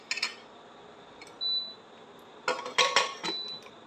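Metal clinks and clanks of a pressure cooker lid being fitted onto the pot and closed, in two short clusters. Three short high beeps, roughly two seconds apart, sound among them.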